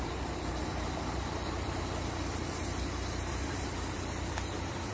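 A truck engine idling with a steady low drone, over the hiss of burger patties frying on a gas griddle.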